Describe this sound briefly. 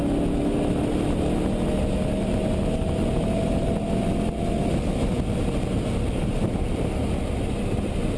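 Muffler-deleted BMW E39 M5's 4.9-litre V8 under hard acceleration, heard from inside the cabin.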